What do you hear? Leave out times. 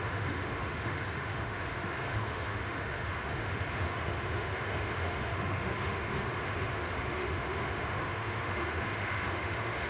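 Container wagons of a long freight train roll past, with a steady rumble of steel wheels on the rails.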